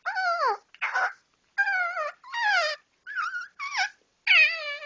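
A small dog 'talking': a run of about seven short whining calls, most sliding down in pitch, with the loudest about four and a half seconds in.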